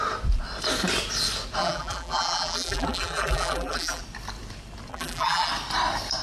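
Slurping and sharp breaths in and out through the mouth while eating a steaming hot oyster from its shell, as a few short separate bursts.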